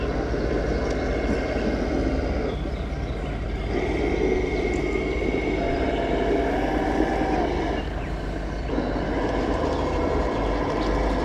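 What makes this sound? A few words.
RC car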